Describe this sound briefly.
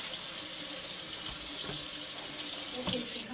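Kitchen-sink tap running steadily as a person washes her hands under the stream.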